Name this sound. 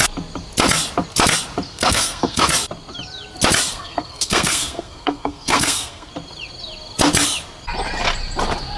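nail gun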